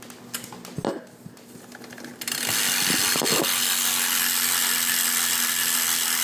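A sharp knock about a second in. Then, from about two and a half seconds in, a BMX bike's Primo Mix rear hub buzzing with a fast, steady ratchet clicking as the wheel spins and freewheels; the hub is pretty loud.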